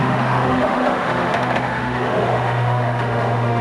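A 10.25-inch gauge miniature railway train running, heard from a riding truck: a steady rumble of wheels on rail under a steady low hum, with a few faint ticks.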